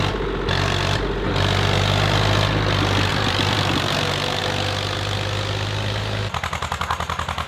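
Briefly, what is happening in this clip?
Tractor engines running hard with a rapid, pulsing exhaust beat, as in a tractor hill climb under load.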